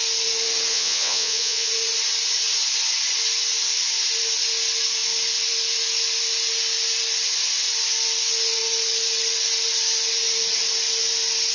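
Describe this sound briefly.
Handheld electric insecticide fogger running with a steady high motor whine and the hiss of its blower, misting insecticide.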